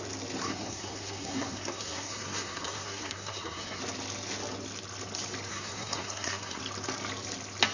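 Chickpeas in a wet onion-tomato masala bubbling and sizzling in a metal cooking pot while being stirred with a spoon, with a steady liquid bubbling and a few light clicks of the spoon against the pot.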